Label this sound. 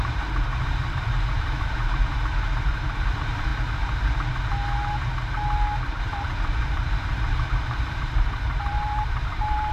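variometer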